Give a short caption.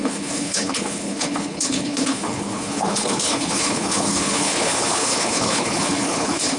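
Schindler machine-room-less lift car running, heard from inside the car: a steady hum and rattle, broken by several sharp clicks, among them a floor button being pressed.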